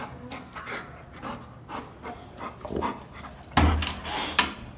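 A dog panting and snuffling in short quick bursts, with a louder burst about four seconds in and a sharp click just after.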